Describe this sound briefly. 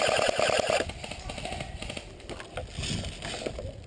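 Airsoft electric gun firing on full auto in short bursts, about a dozen of them, each a fast, even rattle of the gearbox cycling, with brief pauses between.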